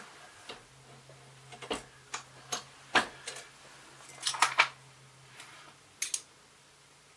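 A dozen or so irregular sharp clicks and knocks of a MEC reloading press being worked by its handle to seat a bullet in a 5.56 cartridge, with the round handled at the press, the loudest knocks around the middle.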